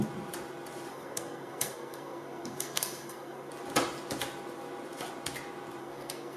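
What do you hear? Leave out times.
Sporadic short rustles and taps of die-cut cardstock being handled, pressed and folded on a craft mat.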